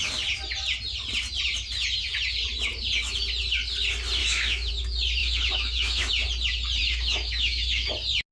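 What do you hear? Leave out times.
Poultry in the background: a dense chorus of high-pitched chick cheeping with clucking, over a low hum.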